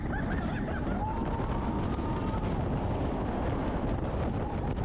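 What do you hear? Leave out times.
Heavy wind rush buffeting the microphone as a Giovanola hyper coaster train drops down its first hill at speed. Riders scream over it.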